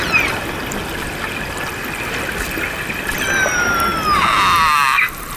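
Killer whales calling underwater over a steady hiss of water: faint sliding whistles, a falling whistle around three and a half seconds in, then a loud buzzy pulsed call about four and a half seconds in, and another starting near the end.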